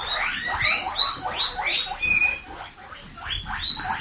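Guinea pigs wheeking: a quick run of short, rising squeals, several a second, that pause briefly a little past the middle and then start up again.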